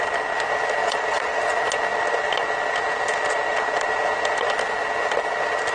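LEGO bricks clicking as they are pressed onto the model and handled: about eight short, sharp plastic clicks at irregular intervals, the loudest around one and a half seconds in.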